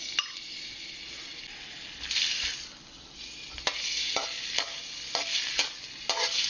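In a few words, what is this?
frying garlic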